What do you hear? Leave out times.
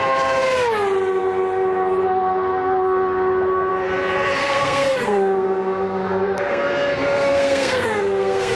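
Racing motorcycles passing flat out one after another, a dozen or so in quick succession. Each engine note drops sharply in pitch as the bike goes by, with a brief loud peak at each pass, and the next bike is already audible as the last one fades.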